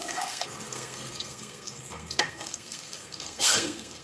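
Hot oil sizzling in a kadai as fried curry leaves are lifted out with a perforated metal spoon. There is a sharp click about two and a half seconds in, and a short, loud scrape near the end as the leaves go into a glass bowl.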